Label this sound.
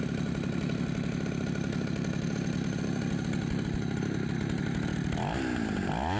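chainsaw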